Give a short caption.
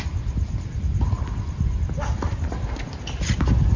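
Tennis rally on an outdoor hard court: a string of racket strikes and ball bounces with the players' footsteps.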